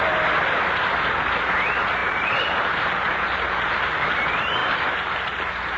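Studio audience applauding, with a few short rising whistles heard through the clapping; the applause eases off slightly toward the end.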